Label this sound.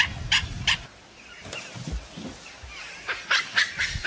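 baboon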